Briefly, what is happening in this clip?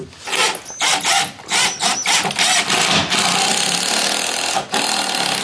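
Power drill driving a large star-head screw into a pre-drilled longleaf heart pine joist.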